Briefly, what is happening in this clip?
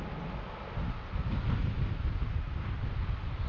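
Airflow buffeting the action camera's microphone during a tandem paraglider flight.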